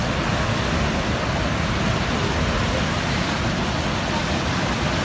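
Ocean surf breaking and washing up a sandy beach: a steady rushing noise with a low rumble underneath.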